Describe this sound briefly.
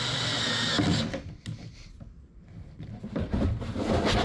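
Cordless drill running in two bursts, driving into a wooden floor.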